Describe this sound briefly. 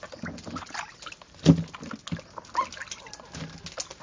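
Kitchen cleaver chopping lemongrass and ginger on a wooden chopping block.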